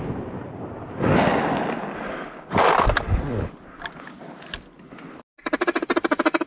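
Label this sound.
shotgun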